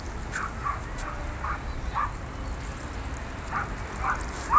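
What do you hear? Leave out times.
Wind rumbling on the microphone.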